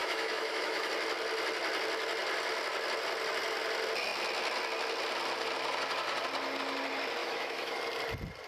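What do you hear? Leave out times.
Vertical milling machine running, its milling cutter facing the top of a rough casting in a cut of about 25 thousandths: a steady grinding machining noise with a faint steady hum.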